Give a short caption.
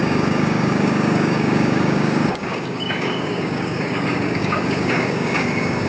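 Steady machinery noise and hiss that changes abruptly several times.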